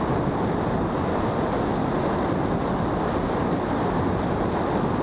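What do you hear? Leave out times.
Steady rush of wind across the microphone, mixed with a paramotor's engine and propeller running in flight, unbroken and even in level.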